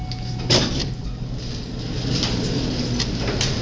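Schindler elevator doors sliding open over a steady low hum, with a sharp knock about three-quarters of a second in and lighter clicks later.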